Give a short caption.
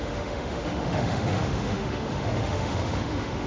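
Double-stack container well cars rolling across a short steel girder bridge overhead.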